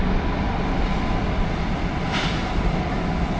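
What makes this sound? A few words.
train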